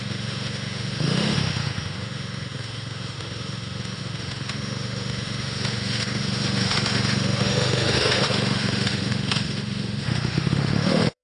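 Small motorcycle engine running at a steady pitch, getting louder about a second in and again near the end.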